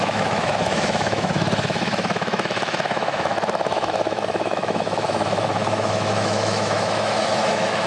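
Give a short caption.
Agusta-Sikorsky HH-3F Pelican helicopter flying past in a display pass, its twin turboshaft engines and main rotor running with a steady drone and rotor chop.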